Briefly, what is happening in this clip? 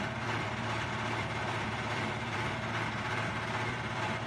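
Zenith 913 mobile egg-laying concrete block machine running through a brick-making cycle: a loud, steady mechanical hum and rattle.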